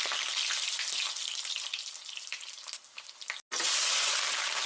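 Food frying in hot oil: a loud sizzle with crackling pops that dies away over about three seconds, cuts off, then starts again loud and fades once more.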